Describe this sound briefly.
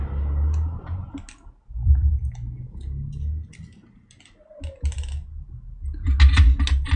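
Scattered light clicks and taps from small tools and solder being handled on a workbench.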